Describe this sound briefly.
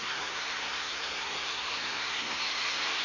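Model trains running on the layout's metal track.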